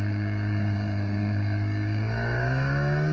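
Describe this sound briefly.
Small single-cylinder four-stroke minibike engine running under load, its pitch climbing slowly.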